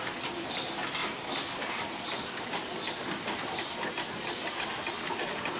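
Steam traction engine driving along: its exhaust chuffs in a steady beat of a little over one a second over a constant hiss of steam.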